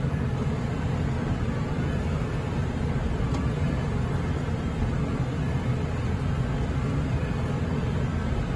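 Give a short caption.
Tractor engine running steadily under load, heard from inside the cab while it drives a straw baler.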